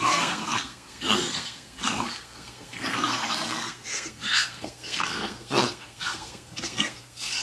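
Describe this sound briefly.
A Shiba Inu and a Japanese Akita play-fighting, giving a run of short, irregular growls and snarls, one burst after another with brief gaps.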